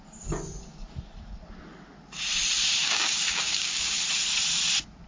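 Aerosol carb and choke cleaner sprayed through its straw nozzle onto Briggs & Stratton carburetor parts to clean them. It gives a long hissing burst starting partway in, a short pause, then a second burst near the end.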